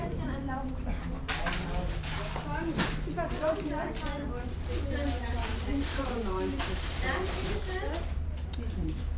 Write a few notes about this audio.
mittags in der koelner traditions bäckerei, verkaufsgespräche, tütenknistern, soundmap nrw - social ambiences - sound in public spaces - in & outdoor nearfield recordings